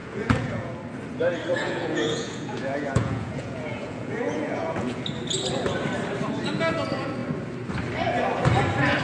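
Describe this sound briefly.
Basketball bouncing on a hardwood gym floor during play.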